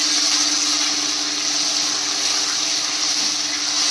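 Spiced oil and a little water sizzling steadily in a steel kadhai on a high gas flame as a spatula stirs it, an even hiss over a steady low hum.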